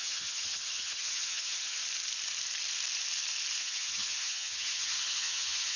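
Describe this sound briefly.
Sliced onions sizzling in hot oil in a cast iron wok, a loud steady hiss.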